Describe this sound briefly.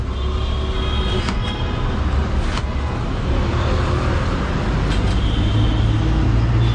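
Steady street traffic noise, with scattered sharp taps of a knife blade striking the steel counter as a watermelon is cut into wedges.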